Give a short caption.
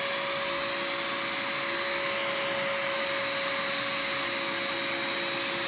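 Bagless upright vacuum cleaner running steadily with a constant motor whine as it is pushed over carpet.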